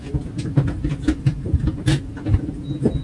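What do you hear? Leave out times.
Scattered light clicks and taps of the Parkside PSTK 800 D3 jigsaw's parts being handled and fitted back together during reassembly.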